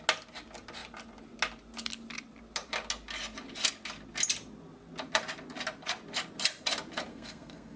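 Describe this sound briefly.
Quick runs of small metallic clicks and taps: a screwdriver turning screws through copper heat-sink brackets into a PlayStation 3's metal chassis, with the brackets handled against the metal.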